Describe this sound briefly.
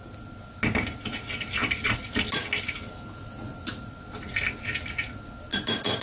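A long metal spoon stirring liquid in drinking glasses, clinking against the glass walls in short runs of quick clicks.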